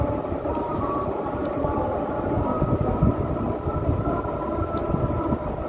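The azan, the Muslim call to prayer, sung over a mosque loudspeaker in long, slowly wavering held notes. It marks sunset and the moment to break the Ramadan fast.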